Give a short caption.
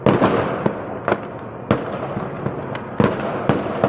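New Year's Eve fireworks across a city: rockets and firecrackers going off in an irregular string of sharp bangs, some loud and close, over a continuous crackle of many more bangs further away.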